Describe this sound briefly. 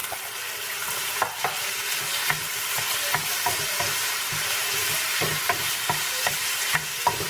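Chicken and sliced carrots sizzling in a hot frying pan while a wooden spatula stir-fries them.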